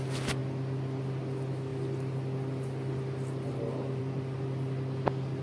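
Steady low machine hum, with a faint click about half a second in and another near the end.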